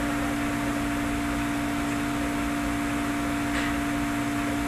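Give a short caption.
Steady electrical hum: a few unchanging tones over a light hiss.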